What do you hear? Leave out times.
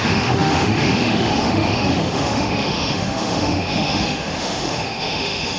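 Narrow-gauge steam tank locomotive starting away with its cylinder drain cocks open: a loud, steady hiss of steam with regular exhaust beats.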